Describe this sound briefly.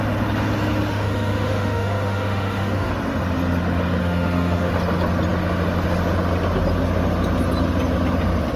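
Shantui DH17 C2 crawler bulldozer's diesel engine running under load as it pushes dirt, its note shifting a few times.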